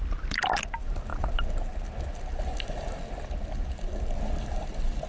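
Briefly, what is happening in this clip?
Underwater ambience picked up by a submerged camera.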